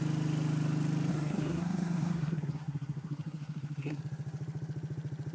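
Quad (ATV) engine running steadily under way, then easing off about two seconds in and settling to a quieter, evenly pulsing idle as the quad slows.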